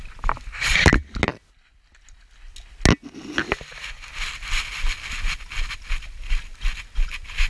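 A dog lapping water from a toilet bowl in quick rhythmic laps, about three or four a second, with one sharp knock about two and a half seconds in after a short break in the lapping.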